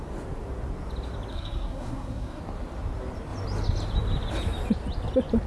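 Small birds chirping in short, rapid trills, twice, over a steady low background rumble; a few sharp clicks near the end are the loudest sounds.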